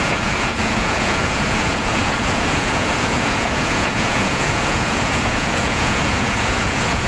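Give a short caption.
Passenger train running along the track, heard from the coach window: a steady, loud rushing noise of wheels on rails, with a few faint clicks.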